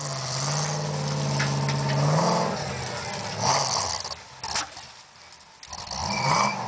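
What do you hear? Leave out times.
Off-road Jeep's V8 engine revving up and down repeatedly as it climbs over rough ground, its pitch rising and falling in surges.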